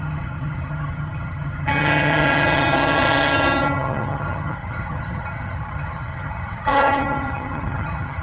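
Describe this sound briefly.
Coaster commuter train sounding its horn in the long-long-short-long grade-crossing pattern.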